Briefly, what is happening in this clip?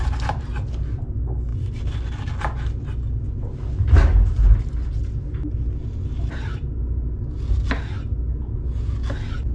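Chef's knife cutting down through the tough rind of a whole pineapple on a wooden cutting board.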